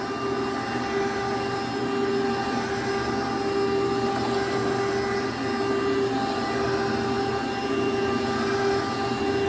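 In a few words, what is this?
vacuum cleaner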